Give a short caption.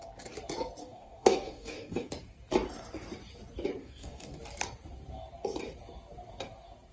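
Red plastic cups being pulled one at a time off a nested stack and set down upside down on a hardwood floor.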